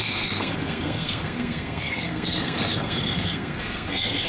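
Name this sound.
truck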